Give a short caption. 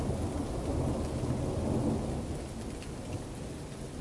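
Thunder rumbling on a phone microphone: low rolls early on ease off.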